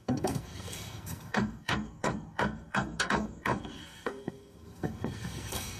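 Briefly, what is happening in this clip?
Hammer striking a wooden board held against a new pinion seal, driving the seal into a Ford Explorer's rear differential housing.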